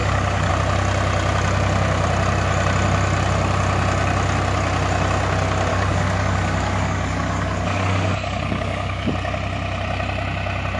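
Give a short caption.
Tractor engine idling steadily, a recorded engine sound laid over a toy tractor pulling trailers; its upper tone shifts abruptly at a few edit points.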